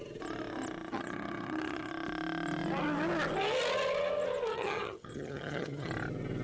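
African elephants trumpeting: a long call held at a steady pitch, then a second call that rises and falls about two and a half seconds in, followed by lower, rougher calling.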